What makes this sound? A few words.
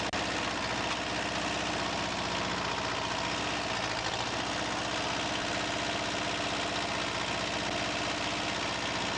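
tractor engine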